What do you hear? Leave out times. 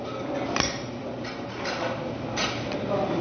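Restaurant room sound: indistinct voices in the background over a steady low hum.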